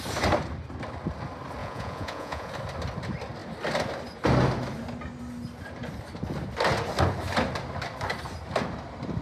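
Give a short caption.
Natural-gas Peterbilt garbage truck with an Amrep automated side-loader arm emptying a trash cart: the engine and hydraulics run while sharp bangs and knocks come from the cart and arm as the cart is dumped and set back down, several more knocks following as the truck moves off.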